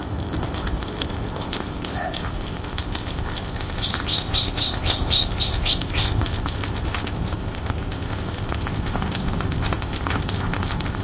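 Two kittens chewing and licking wet cat food from a plate: a steady run of small wet clicks. About four seconds in, a quick run of high chirps, about five a second, goes on for around two seconds.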